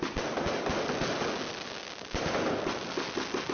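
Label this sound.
firework cake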